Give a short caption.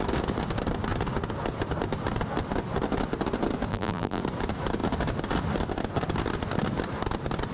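Firecrackers packed inside a burning Ravana effigy going off in a dense, unbroken crackle of rapid bangs and pops.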